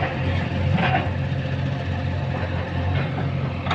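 JCB backhoe loader's diesel engine running steadily while its front bucket pushes into a brick wall. Sudden knocks and crashes of breaking masonry come at the start, about a second in, and near the end.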